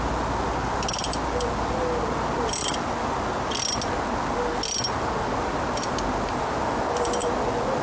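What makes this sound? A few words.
ratchet wrench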